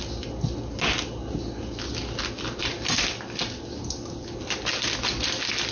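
Sharp clicks and knocks of a cheese slicer cutting slices from a block of Asiago on a board: two loud clicks, then a quick run of small ticks near the end.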